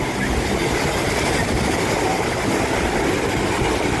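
Sea surf on a sandy beach: a steady rush of waves breaking and washing up the shore.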